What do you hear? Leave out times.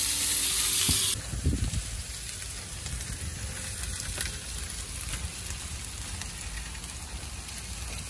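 Chicken drumsticks sizzling on a hot charcoal grill grate as a spray nozzle mists liquid over them.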